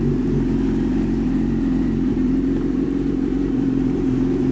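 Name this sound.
motorcycle exhaust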